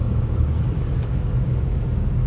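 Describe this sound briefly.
Inside a moving car: steady low engine and road rumble as it drives on a wet, slushy road, with the engine's hum swelling a few times.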